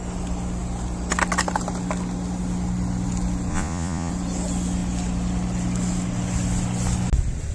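An engine running steadily with a low, even hum, cutting off suddenly near the end; a few light clicks about a second in.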